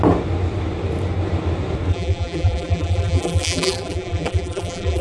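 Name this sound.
glass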